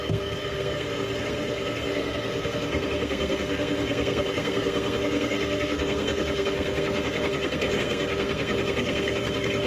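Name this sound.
milling machine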